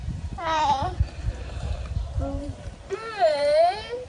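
A domestic cat meowing faintly three times, the last call the longest, dipping and then rising in pitch.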